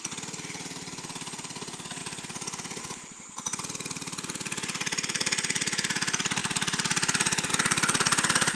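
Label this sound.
mini bike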